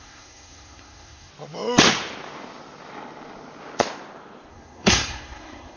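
Consumer fireworks going off: a short rising whistle ends in a loud bang about one and a half seconds in, followed by two more sharp bangs about two and three seconds later, each trailing off in an echo.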